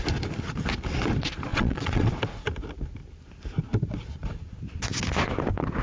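Handling noise close to the microphone: irregular rubbing, scraping and knocks as the phone is moved about in a small boat, with a denser run of knocks about four and a half seconds in.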